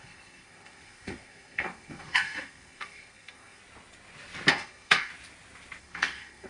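Half a dozen scattered knocks and clatters, the loudest two close together a little after the middle.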